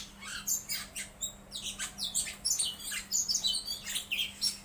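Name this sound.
bird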